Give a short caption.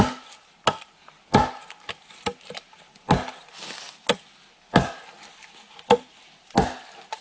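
Axe blows on wood, chopping.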